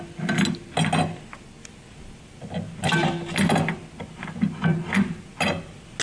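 Metal clunks and clinks as a ball screw with its ball nut and aluminium adapter block is handled and knocked against the mill's cast-iron saddle during a test fit. The knocks come irregularly, in small clusters, each with a short ring.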